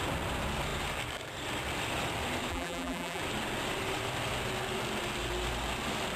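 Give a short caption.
HO-scale model passenger train, a steam locomotive with its coaches, running past on the layout track: the steady rolling rumble of small wheels on the rails and the locomotive's motor.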